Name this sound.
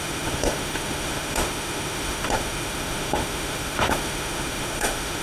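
engine valve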